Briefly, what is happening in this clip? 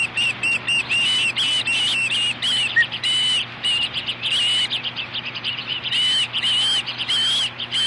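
Ospreys calling at the nest.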